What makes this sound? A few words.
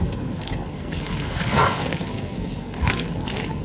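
stirring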